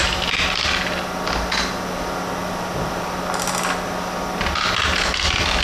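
Computer keyboard typing in short bursts of quick key clicks, with pauses between them.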